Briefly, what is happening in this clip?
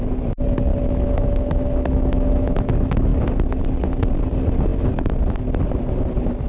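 Bajaj Pulsar RS200 single-cylinder engine running at a steady cruise inside a road tunnel, with wind rush on the rider's microphone.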